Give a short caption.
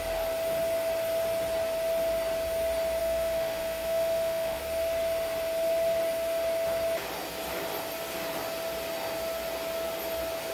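An electric appliance motor running steadily, a constant whine over a broad rushing noise with a few light knocks.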